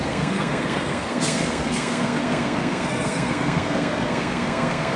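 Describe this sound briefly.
Rubber-tyred Bukit Panjang LRT people-mover train pulling into a station.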